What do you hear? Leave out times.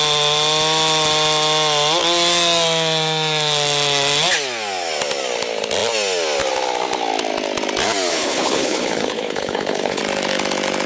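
Ported Stihl 661 two-stroke chainsaw with a 28-inch bar and full-comp chain, running at full throttle and cutting through a large log.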